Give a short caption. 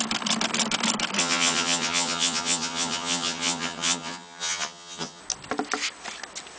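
Antique 1890s Jones hand-crank sewing machine running.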